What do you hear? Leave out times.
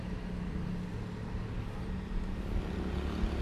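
Road traffic heard from a moving bicycle.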